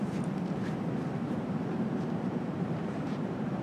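Steady background noise of a large indoor exhibition hall: an even, low hum with no distinct events.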